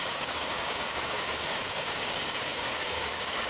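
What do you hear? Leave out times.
A steady, even background hiss with a few faint high steady tones, and no distinct events.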